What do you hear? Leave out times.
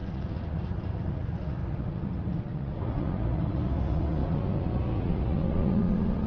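Interior sound of a MAN 18.310 HOCL-NL bus on the move: its six-cylinder MAN D 2866 diesel runs steadily through the ZF 6HP592 six-speed automatic.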